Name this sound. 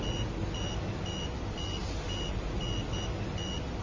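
buzzer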